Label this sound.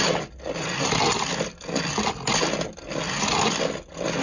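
toy train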